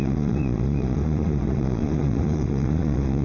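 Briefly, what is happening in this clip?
Steady low roar of a Boeing 737-800's CFM56 jet engines and airflow, heard inside the passenger cabin during the approach to landing.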